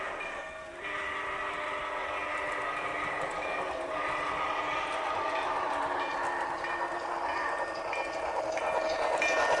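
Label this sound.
model train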